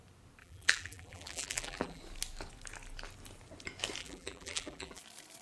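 Paper wrapper crinkling around a paneer tikka wrap, and biting and chewing into the wrap, heard as a sharp click about half a second in followed by small irregular crackles.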